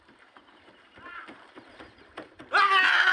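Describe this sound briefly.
Bare feet running on a floating plastic pontoon dock, a quick run of footfalls growing louder.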